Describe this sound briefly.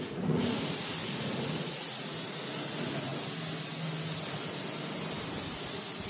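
Pulverizer machine running.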